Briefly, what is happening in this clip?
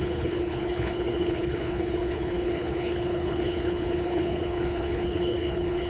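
Mobile crane's diesel engine running steadily with a constant high whine while the crane hoists and swings a heavy load.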